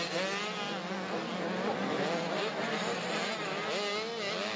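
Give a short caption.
Several motocross bikes revving hard together on the track, their engine notes overlapping and rising and falling over and over as the riders work the throttles over the jumps.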